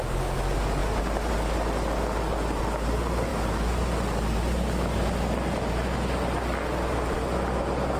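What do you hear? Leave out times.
A water truck's Caterpillar 3126 inline-six diesel runs.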